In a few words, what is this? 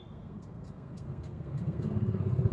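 vehicle engine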